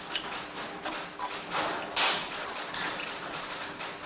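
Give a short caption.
Scattered metal clicks and light knocks of a drill bit being fitted and tightened in a milling machine's drill chuck and the workpiece being handled in the machine vise.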